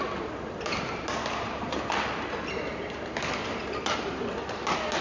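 Badminton court sounds: about seven separate sharp taps and clicks from racket-on-shuttlecock hits and players' shoes on the court mat, a couple with a brief squeak, over the steady hum of a large hall.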